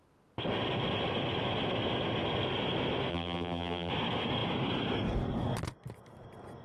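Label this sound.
subwoofer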